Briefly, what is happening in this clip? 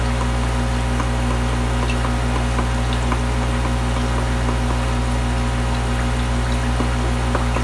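Aquarium with a sponge filter running: a steady low hum with faint scattered ticks and drips.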